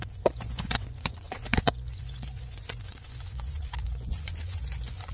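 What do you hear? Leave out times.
Garden fork turning a pile of biochar and horse manure: irregular clicks and crunches of charcoal pieces knocking together and the fork scraping the ground, many in quick succession.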